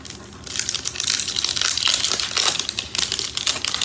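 Foil wrapper of a Pokémon booster pack crinkling and tearing as it is opened by hand: a dense run of rapid crackles that grows louder about a second in.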